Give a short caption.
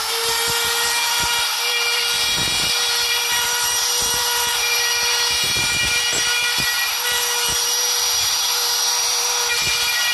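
Compact trim router switched on.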